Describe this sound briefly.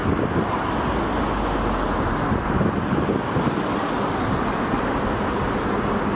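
Road traffic noise: a steady rush of passing cars' engines and tyres on a busy street.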